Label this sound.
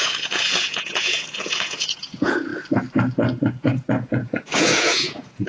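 vape atomizer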